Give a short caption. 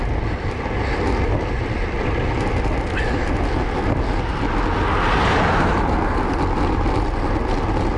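Wind buffeting a bike-mounted GoPro microphone as a road bike is ridden, a steady heavy rumble over the hiss of tyres rolling on coarse tarmac.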